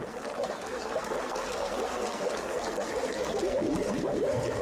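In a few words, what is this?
water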